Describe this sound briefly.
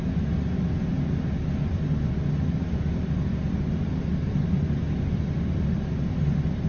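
Air conditioner running with a steady low rumble and hum that does not change.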